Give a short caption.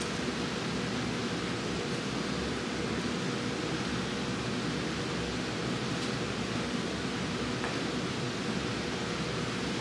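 Steady, even rushing noise with a faint steady hum, unchanging throughout.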